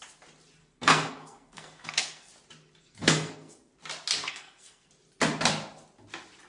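Plastic water bottle being flipped and landing on a marble countertop: three loud knocks about two seconds apart, each followed by one or two smaller knocks as the bottle bounces or tips over.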